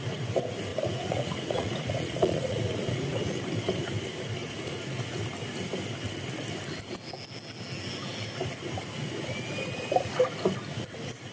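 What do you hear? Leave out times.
Underwater hydrophone recording of orcas.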